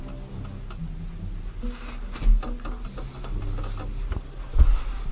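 Cloth-handling sounds as a sock is turned inside out on a cloth-covered table, with a few dull knocks on the table: one about two and a half seconds in and two near the end.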